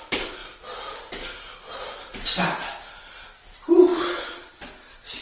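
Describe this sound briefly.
A man breathing hard through a set of single-leg squats.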